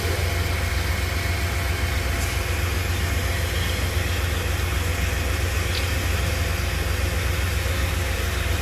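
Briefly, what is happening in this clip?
Freight train with diesel locomotives: a steady low rumble with a few faint steady higher tones over it, unchanging throughout.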